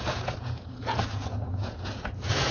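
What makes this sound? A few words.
plastic bag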